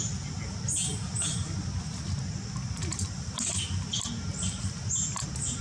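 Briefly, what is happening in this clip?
Baby macaque giving short, high-pitched squeaks, many of them scattered through, among sharp clicks and over a steady low rumble.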